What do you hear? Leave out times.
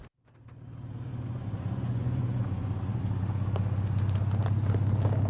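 A few footsteps on frozen ground.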